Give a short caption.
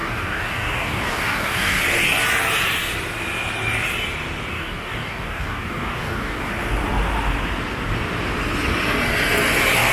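City street ambience.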